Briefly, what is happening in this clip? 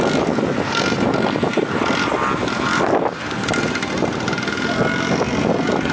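Snowmobile engine running steadily, with a faint steady whine over the noise of the machine.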